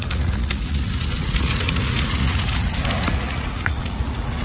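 Small children's bicycle tyres rolling over a concrete driveway strewn with pine needles and grit, giving a faint irregular crackling over a steady low rumble.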